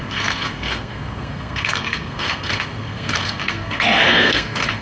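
Camera shutters clicking again and again at irregular intervals, several cameras at once. About four seconds in a louder rush of noise lasts about half a second.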